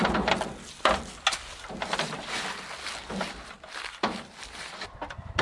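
A Little Giant King Kombo ladder being shifted and set against a wooden barn wall: a series of irregular knocks and clanks, several seconds apart and each ringing briefly.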